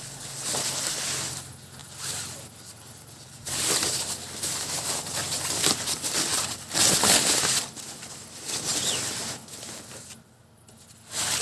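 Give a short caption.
Lengths of printed cloth rustling and swishing as they are unfolded, shaken out and laid down by hand, in irregular bursts.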